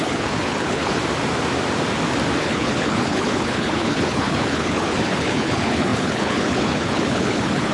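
Steady rushing of a small rocky creek, with water running between boulders.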